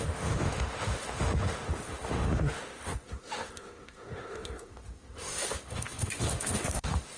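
Footsteps crunching through fresh, deep snow, about two steps a second, growing fainter and sparser after the first few seconds and cutting out just before the end.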